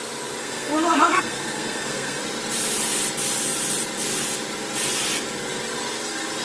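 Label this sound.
cat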